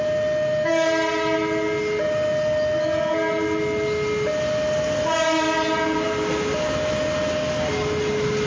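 Level-crossing warning siren sounding a two-tone alternating wail that switches pitch about once a second. Over it, a diesel locomotive's horn blasts twice, once about half a second in and again about five seconds in, each blast just over a second long, as the train comes through the crossing.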